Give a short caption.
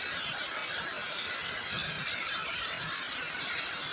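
Steady rain hiss, with a few sharp ticks now and then.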